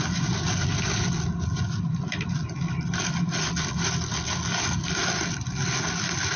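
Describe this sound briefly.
Clear plastic bag crinkling and rustling as it is handled and pulled over a potted stem cutting, with many small crackles throughout.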